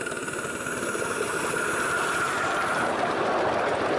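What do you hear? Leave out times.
7¼ inch gauge model steam locomotive, GWR King class No. 6010 King Charles I, running on its track with its train.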